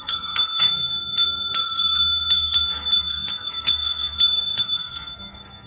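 A dog's paw strikes a counter service bell over and over, about four rapid dings a second, each leaving a bright ringing tone. The ringing stops about a second before the end.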